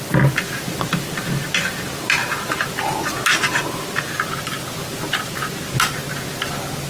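Small screwdriver clicking against screw heads and the metal switch frame while loosening the screws of the switch contact stack: a handful of sharp, irregularly spaced clicks.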